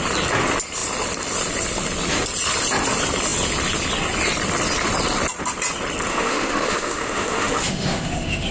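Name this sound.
chicken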